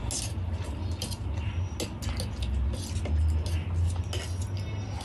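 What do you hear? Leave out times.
Metal fork scraping and clinking against a stainless steel plate while noodles are gathered up, in scattered sharp clicks and scrapes over a low steady hum.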